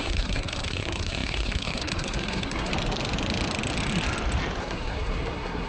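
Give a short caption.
Big spinning fishing reel ticking rapidly as line is wound or drawn off against the drag, over wind on the microphone and surf.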